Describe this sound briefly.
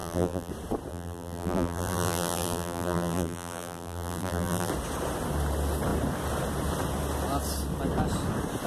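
Wind buffeting the microphone over the wash of the sea, in irregular gusts.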